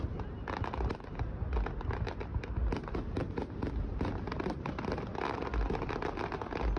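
Aerial fireworks display: a dense run of sharp cracks and crackles from bursting shells, with deep booms about once a second.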